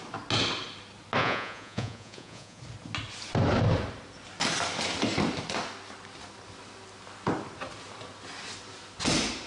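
Hardwood floorboards being handled and fitted together on underlay: a series of sharp wooden knocks and clacks, the loudest with a dull thump about three and a half seconds in, with some scraping of board on board in between.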